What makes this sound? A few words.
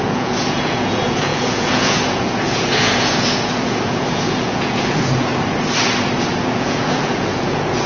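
whiteboard eraser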